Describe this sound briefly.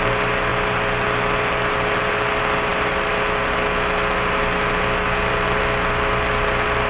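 Steady electrical hum with several held tones over a background of hiss, unchanging throughout. It is the noise of an empty audio channel with no voice on it.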